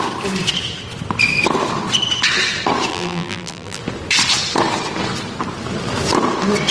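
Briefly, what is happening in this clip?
Tennis rallies on a hard court: repeated sharp racket strikes and ball bounces.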